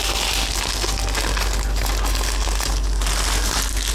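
Thick bubble wrap being crinkled and pulled apart by hand, a run of crackling rustles with a sharper crack near the end.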